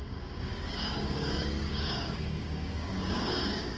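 Steady low rumble inside a car cabin, with a soft, indistinct voice from about a second in until near the end.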